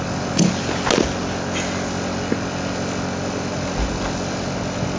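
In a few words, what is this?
softball bat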